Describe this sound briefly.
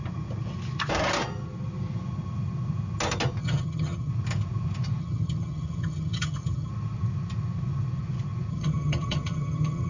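A few clicks.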